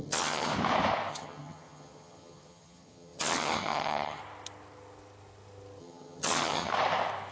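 Star Model PD .45 ACP alloy-frame pistol firing three single shots about three seconds apart, each sharp report trailing off over about a second.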